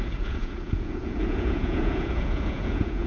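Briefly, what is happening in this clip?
Wind buffeting the camera microphone: a steady, uneven low rumble.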